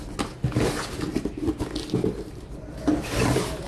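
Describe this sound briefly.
Hands opening a parcel and handling plastic lure packaging: irregular clicks, taps and crinkles.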